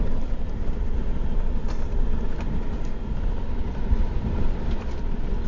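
RV driving onto a dirt and gravel pull-off, heard from inside the cab: a steady low engine and road rumble with occasional knocks and rattles as it rolls over the rough ground.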